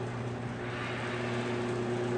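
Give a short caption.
Electric garage door opener running and raising a sectional garage door.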